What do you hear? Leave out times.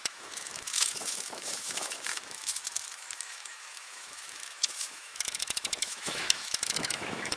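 Woven plastic house wrap rustling and crinkling as it is pulled out and pressed against wall studs, with scattered sharp clicks from stapling it in place.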